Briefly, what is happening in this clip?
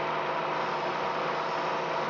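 PP/PE plastic film agglomerator running, its motor-driven rotor churning and cutting the woven polypropylene bags being fed into the drum. A loud, steady machine hum with a whine over a rough grinding noise.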